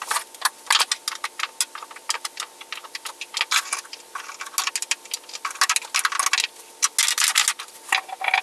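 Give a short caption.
Steel router bits being set into drilled holes in a wooden holder block.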